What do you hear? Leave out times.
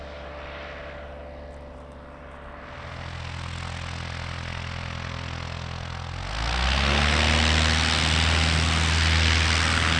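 Single-engine light planes' piston engines and propellers.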